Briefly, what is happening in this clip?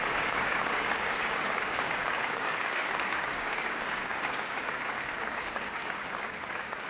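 Audience applause in a concert hall.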